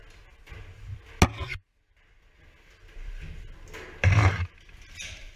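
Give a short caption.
Irregular knocks, thumps and scraping inside a sheet-metal ventilation duct as a climber on ropes moves among its metal bracing rods. A handful of sharp, loud knocks stand out from a low, steady rumble.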